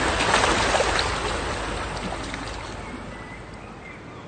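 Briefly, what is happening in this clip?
Sea waves breaking and washing against the shore.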